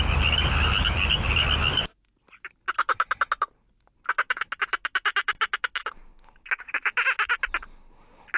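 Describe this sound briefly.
White domestic ducks quacking in a dense chorus.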